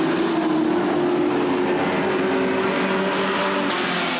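Dirt-track race truck engines running loud and steady at speed around the oval, with the pitch easing down a little near the end.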